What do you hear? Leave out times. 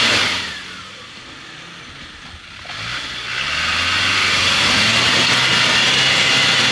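Land Rover Defender 90's turbodiesel engine revving hard under load as the vehicle climbs.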